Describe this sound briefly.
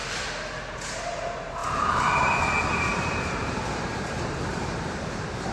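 Ice hockey game rink sound.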